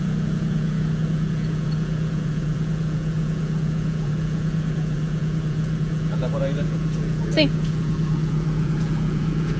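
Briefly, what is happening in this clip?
Off-road truck engine idling steadily, a constant low hum.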